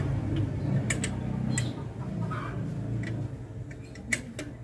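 Sparse, irregular sharp metallic clicks and taps of hand tools working on the alternator bolts, about half a dozen in all, over a low hum that fades away.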